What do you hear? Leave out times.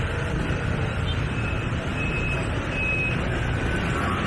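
Dense motorbike and scooter traffic heard from a moving motorbike: a steady low rumble of small engines, tyres and wind.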